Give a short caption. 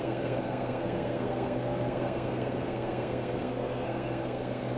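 A steady low hum with hiss, unchanging throughout: the background noise of an old film soundtrack.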